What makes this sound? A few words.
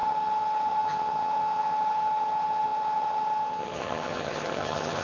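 train whistle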